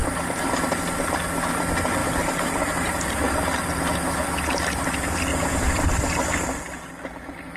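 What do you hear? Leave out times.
Hot water poured in a thin stream from a small metal cup into a pour-over coffee dripper, trickling over the grounds.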